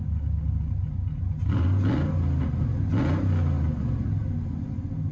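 Cammed Vortec 5.3 L V8 of a 1984 Chevy C10, breathing through long tube headers, high-flow cats, Black Widow mufflers and side pipes, idling and blipped twice, about two and three seconds in, heard from inside the cab.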